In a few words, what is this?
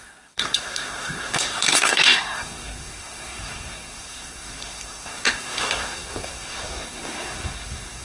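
clicks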